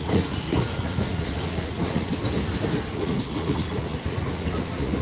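Indian Railways passenger coaches of a departing express rolling steadily past, wheels rumbling on the track, with a few clacks over rail joints in the first half-second.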